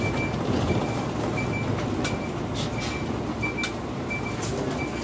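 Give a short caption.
Interior of a Mitsubishi Fuso Aerostar city bus under way at low speed: steady engine and road rumble.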